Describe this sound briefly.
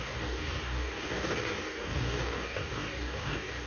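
Electric hand mixer running steadily as its beaters whip cake batter.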